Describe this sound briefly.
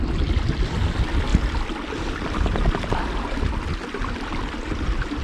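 Water trickling in a small peaty hill runnel.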